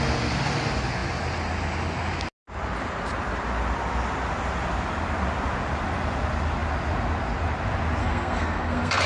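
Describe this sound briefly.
Diesel city buses running close by, one standing at a stop and one on the street, with a steady low engine hum and traffic noise. The sound is in three clips separated by two abrupt cuts.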